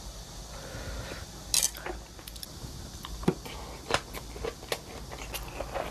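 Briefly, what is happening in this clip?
Close-up eating sounds: chewing and crunchy bites, with pickled radish being eaten, and a string of sharp clicks of chopsticks and a spoon against dishes.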